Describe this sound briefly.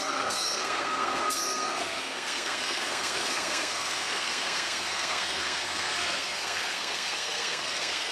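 Freight train of loaded hopper wagons rolling past behind a class 232 diesel locomotive.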